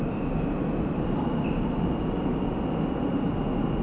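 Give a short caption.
New York City subway train running, heard from on board.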